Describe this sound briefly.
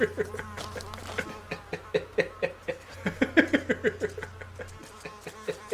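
A man laughing.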